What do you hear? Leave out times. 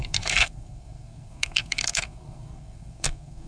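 Close-up handling sounds of makeup repair.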